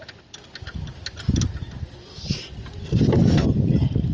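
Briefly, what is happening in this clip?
Scattered metallic clicks and taps of hand tools working at an engine's alternator bracket.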